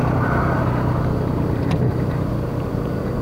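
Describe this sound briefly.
A steady vehicle rumble that slowly fades.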